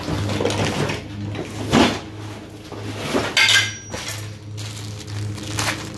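Small metal sewing machine parts clinking and knocking as they are handled and set down on a worktable, with the sharpest knock about two seconds in. A low steady hum runs underneath.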